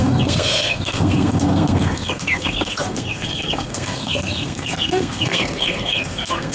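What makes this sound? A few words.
chicken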